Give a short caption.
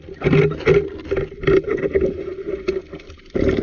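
Muffled underwater sound of a swimmer moving through the sea: a steady low rumble and gurgle of water against the camera, with scattered knocks and clicks and a low steady hum.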